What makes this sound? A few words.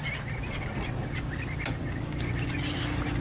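car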